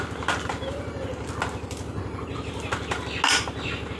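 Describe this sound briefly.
Fresh green leaves rustling and crackling as they are folded and handled.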